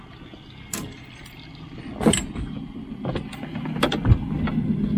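Bimini canopy on an aluminium boat being folded down: scattered knocks and clanks of its metal frame and fittings against the hull. A low motor hum builds up in the second half.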